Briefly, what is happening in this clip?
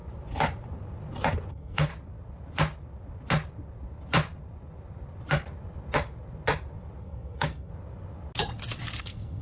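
Kitchen knife chopping on a cutting board: about twenty single, unhurried knocks at an uneven pace.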